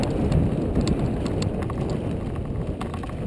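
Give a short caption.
Downhill mountain bike riding fast over a dry dirt trail: a continuous rumble of tyres on dirt, with scattered clicks and rattles from the bike.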